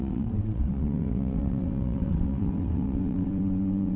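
Nissan 350Z's 3.5-litre V6 heard from inside the cabin under way, with a gear change about a second in: the engine note drops in pitch with a brief jolt, then holds steady in the new gear.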